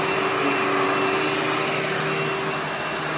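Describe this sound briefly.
Hoover WindTunnel Bagless Anniversary Edition upright vacuum (U5786-900) with its 12-amp motor running steadily.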